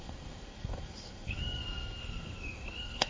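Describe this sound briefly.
Golden eagles calling: three thin whistled calls.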